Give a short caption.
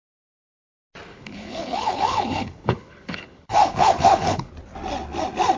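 Power drill driving screws into a pine board.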